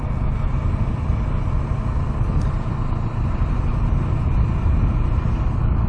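Kawasaki Ninja motorcycle cruising at steady speed, the engine and wind rush on the microphone blending into a loud, steady low rumble.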